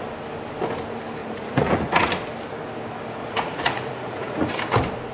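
A new car battery being set down into a Honda Civic's battery tray and shifted into place, with several hard knocks and clunks in clusters.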